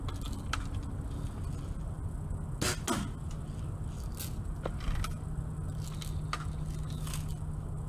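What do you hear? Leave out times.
Daisy Red Ryder spring-powered BB gun firing.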